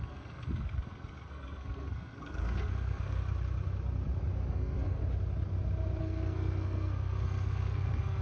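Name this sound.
truck engine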